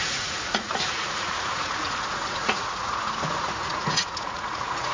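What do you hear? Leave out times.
Beaten egg sizzling on a hot flat griddle, with scattered clicks and scrapes of a metal spatula turning the egg rolls.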